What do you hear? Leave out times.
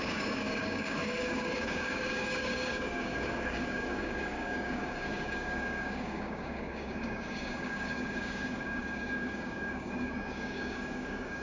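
Diesel locomotive pulling away and throttling up, its engine note rising as exhaust smoke pours out, with steady high-pitched wheel squeal as it rounds the curve.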